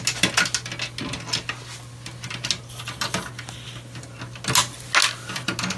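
Small clicks and taps of a hand on a glass terrarium's front frame and doors, then two sharp clicks close together near the end as the front doors are unlatched and opened.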